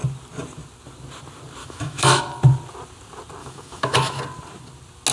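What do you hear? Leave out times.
Metal parts and tools handled on a workbench: irregular clicks and knocks.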